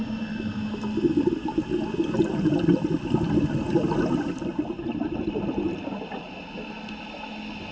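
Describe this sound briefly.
Underwater ambience heard through a camera's waterproof housing.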